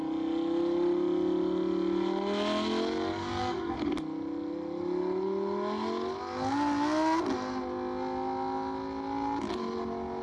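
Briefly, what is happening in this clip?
Lamborghini Huracan V10 through a catless Fi Exhaust valvetronic system, accelerating hard with its pitch climbing and dropping at each upshift.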